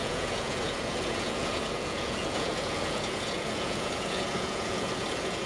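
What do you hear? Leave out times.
Tractor engine running with a John Deere 569 round baler driven off its PTO, a steady mechanical clatter of the baler's drive turning.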